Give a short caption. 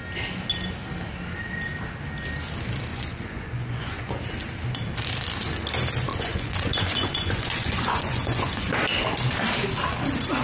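A dog snuffling and nosing at a dragonfly on a hard floor.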